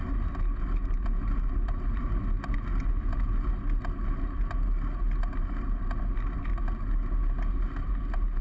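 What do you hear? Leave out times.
Wind buffeting a bicycle-mounted action camera's microphone while riding among car traffic.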